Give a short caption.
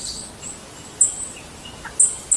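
Birds chirping in fast, repeated high trills, with a few short gliding whistled calls and scattered clicks.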